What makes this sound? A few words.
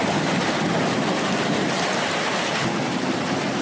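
rain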